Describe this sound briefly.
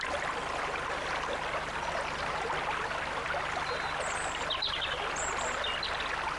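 Shallow stream running, a faint steady water sound.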